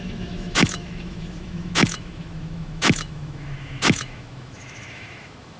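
Camera shutter clicks, four of them about a second apart, over a low steady tone that fades away.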